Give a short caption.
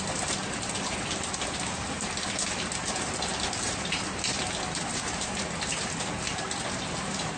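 Heavy rain pouring onto stone paving and puddled ground, a dense steady patter of splashing drops.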